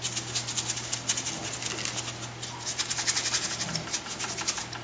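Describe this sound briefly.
A bristle paintbrush scrubbed quickly back and forth over a rough concrete statue, and worked on cardboard, while applying paint.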